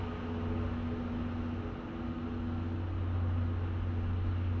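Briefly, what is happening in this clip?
Locomotive running steadily during shunting: a low mechanical drone with a steady hum on top, slowly growing fainter.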